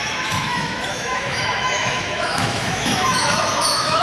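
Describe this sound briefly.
Basketball game in a large gym: a ball bouncing on the hardwood court amid players' and spectators' voices, with a few brief high squeaks, all echoing in the hall.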